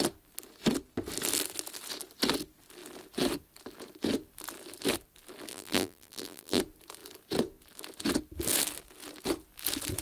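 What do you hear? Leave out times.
Glossy slime studded with small foam beads being pressed, poked and kneaded by hand.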